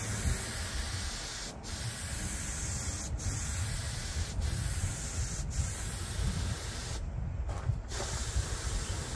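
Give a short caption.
Compressed-air paint spray gun hissing steadily as a coat of paint goes onto a steel mower deck.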